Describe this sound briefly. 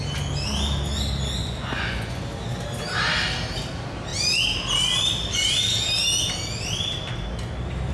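Birds calling: a busy run of short, rising, whistled calls that repeat throughout.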